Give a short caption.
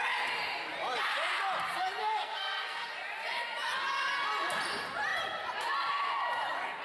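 Indoor volleyball rally: the ball is struck again and again in short sharp hits, against a steady background of players' and spectators' voices echoing in a gymnasium.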